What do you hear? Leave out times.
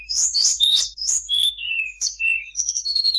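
Hill blue flycatcher (tledekan gunung) singing loud, fast phrases of high, varied whistles, downward-slurred notes and quick trills.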